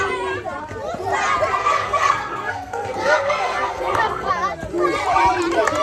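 A crowd of young children's voices, many high voices talking and calling out over one another at once.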